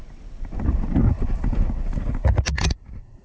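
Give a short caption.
Footsteps on rocky, leaf-littered ground and branches brushing against clothing and the camera while walking through brush, with rough handling and wind noise on the microphone in two loud stretches broken by sharp snaps and clicks.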